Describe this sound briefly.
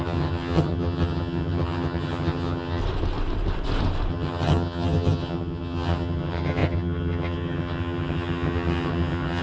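Steady rumble of vehicle and road noise, dense and unbroken.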